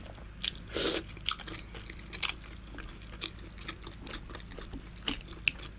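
A person chewing and eating close to the microphone: wet mouth clicks and smacks, the loudest burst about a second in, with scattered sharper clicks after.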